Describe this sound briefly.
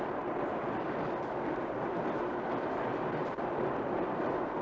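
Steady rumble and rattle of a moving passenger train, heard from inside a carriage with wooden benches.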